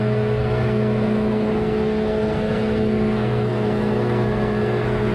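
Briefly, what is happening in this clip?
Powered parachute's engine and propeller running steadily.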